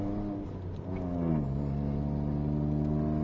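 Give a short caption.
Tata Altroz CNG's 1.2-litre three-cylinder engine droning through an aftermarket valvetronic exhaust, heard from inside the cabin while driving.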